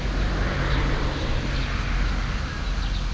龍崗綜合訓練場, Zhongli Dist., Taoyuan City - Disabled military training ground
Disabled military training ground, Birds sound, traffic sound
Taoyuan City, Taiwan, July 2017